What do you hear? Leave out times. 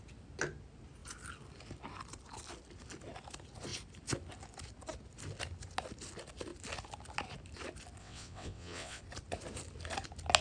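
Slime squeezed and squished by hand.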